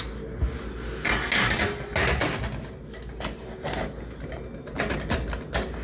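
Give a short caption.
Scattered clicks, scrapes and knocks from a metal springform cake pan being handled.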